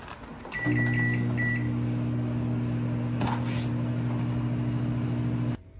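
SK magic microwave oven being started: a few short keypad beeps, then the oven running with a steady low hum. There is a click about halfway through, and the hum cuts off suddenly near the end.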